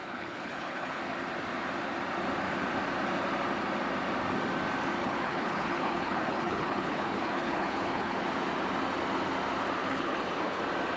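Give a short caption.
Motor grader's diesel engine running steadily.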